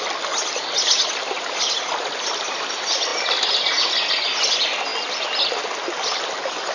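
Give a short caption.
Steady stream-like rushing hiss with small bird chirps scattered through it and a fine, high trill above.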